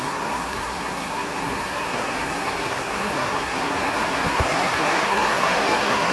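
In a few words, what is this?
ambient noise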